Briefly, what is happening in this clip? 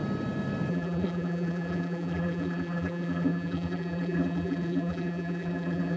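Helicopter engine and rotor running steadily on the ground, heard from inside the cabin.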